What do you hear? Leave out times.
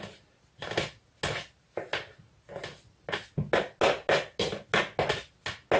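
A knife cutting margarine into flour in a plastic mixing bowl.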